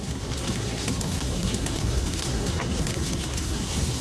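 A wooden house burning: a steady low rumble of flames with scattered sharp crackles and pops from the burning timber.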